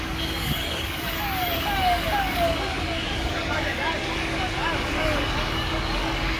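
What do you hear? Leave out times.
Heavy vehicle engines running and roadway traffic, a steady low rumble with a constant hum, under background chatter of bystanders' voices.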